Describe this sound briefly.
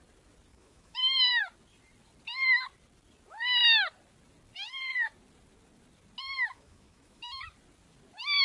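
Kitten meowing over and over.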